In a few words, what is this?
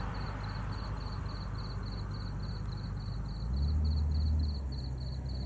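crossing bell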